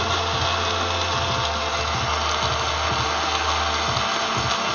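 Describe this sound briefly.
Electric countertop blender running steadily at full speed, blending a thick mix of KitKat chunks, vanilla ice cream and milk into a smooth milkshake.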